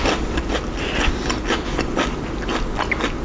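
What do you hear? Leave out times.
Crunchy bites into a crispy, crumb-coated deep-fried shrimp donut.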